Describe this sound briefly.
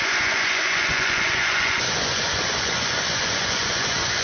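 Copra expeller press running steadily in the mill: a loud, even mechanical hiss and hum.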